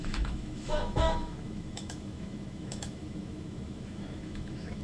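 A few sparse, faint clicks of a computer keyboard and mouse as a web address is typed into a form field.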